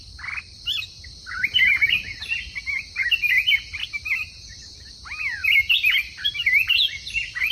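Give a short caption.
Black-crested bulbuls singing: run after run of quick chirping phrases with short gaps between them, over a steady high hiss.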